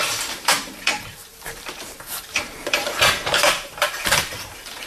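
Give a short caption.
A series of sharp, irregularly spaced knocks: a small hammer tapping on a hardwood beam to work free a piece that is coming loose.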